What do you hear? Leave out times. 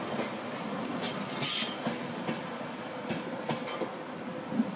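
East Coast InterCity 225 Mark 4 coaches rolling past with a steady rumble.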